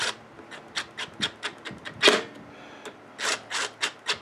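Cordless impact driver run in several short bursts, gently snugging the nuts that hold the air filter box on the carburetor studs, with sharp clicks in between.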